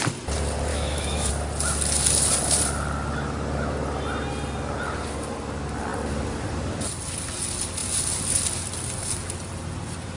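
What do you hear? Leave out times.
Bare hands digging through dry, loose garden soil and pulling up dead potato vines to unearth potatoes, rustling and scraping in several bouts.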